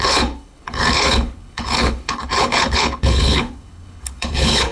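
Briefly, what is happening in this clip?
Hand file rasping across the steel of an adjustable wrench part held in a vise.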